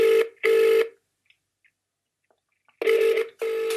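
Ringback tone of an outgoing phone call heard through a smartphone's loudspeaker while the call waits to be answered: two double rings, each made of two short beeps, about three seconds apart.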